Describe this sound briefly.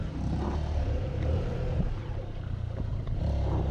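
Motorcycle engine running while riding down a rough, rocky dirt trail, its revs rising and falling over and over, with scattered knocks and rattles from the bike over the stones.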